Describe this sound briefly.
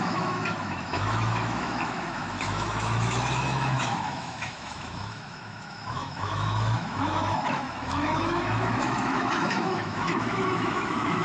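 Farm tractor engine running under load as it pulls a disc harrow.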